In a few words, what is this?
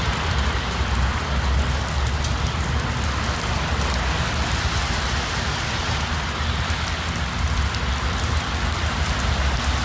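rain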